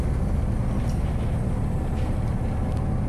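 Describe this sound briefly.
River sightseeing boat's engine running steadily, a constant low drone heard from on board.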